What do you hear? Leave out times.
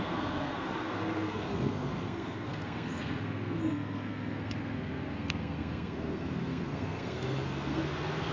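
Dual hub motors of a Solar FF Lite electric scooter whining under way, the pitch drifting with speed over a steady rush of road noise.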